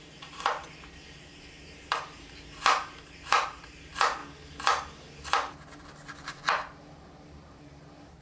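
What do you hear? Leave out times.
Kitchen knife chopping on a wooden cutting board, slicing through lemon, garlic and green chili.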